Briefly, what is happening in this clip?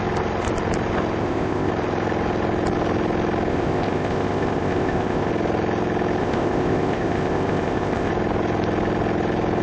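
Honda VTX 1300R's V-twin running through Hard Krome K2 pipes with Michael's Resonators baffles, holding a steady cruise.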